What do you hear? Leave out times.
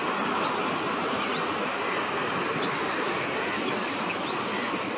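Outdoor ambience: a steady even hum with repeated runs of rapid, high-pitched chirping and a few brief sharp clicks. The white-browed coucal is not calling.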